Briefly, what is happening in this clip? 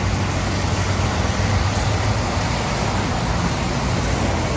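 Steady rain falling on wet pavement, making an even hiss, with cars passing on the wet road and a low engine hum that swells and fades a couple of times.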